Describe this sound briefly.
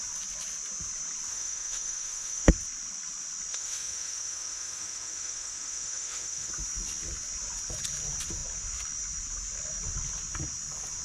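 Machete chopping into wooden poles.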